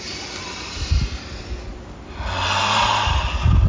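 A man breathing deeply close to the microphone in a breathwork exercise: a soft inhale, then from about halfway a louder, forceful exhale through the mouth, a detoxifying breath. Low thumps on the microphone come with it, loudest near the end.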